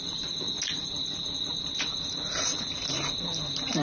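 Crickets trilling steadily in a high, continuous chorus, with one sharp click a little under a second in.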